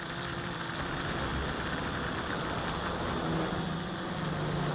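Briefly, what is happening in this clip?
The four brushless motors and propellers of a WLToys V303 Seeker quadcopter, buzzing steadily as heard from the camera on board, the hum shifting up and down in pitch as the throttle changes in flight.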